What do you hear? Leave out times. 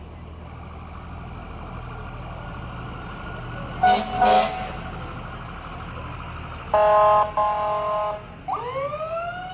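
Fire engines passing with their sirens going: several quick rising siren whoops, a stretch of siren stepping back and forth between two pitches, and repeated air horn blasts.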